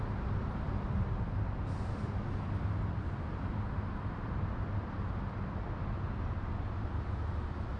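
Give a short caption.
Steady low rumble of city traffic.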